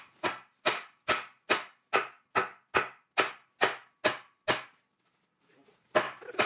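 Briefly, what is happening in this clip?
Sledgehammer striking the steel plate of a tank hull.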